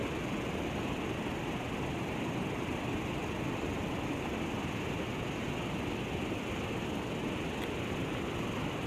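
Steady rush of a flooded river's current running past, an even hiss with no breaks.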